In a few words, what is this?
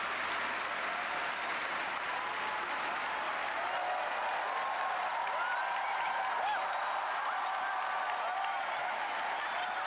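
audience applause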